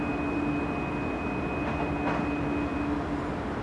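Steady low rumble of a large LNG-powered container ship's engines and machinery passing close by, with a constant hum and a thin high whine that stops about three seconds in.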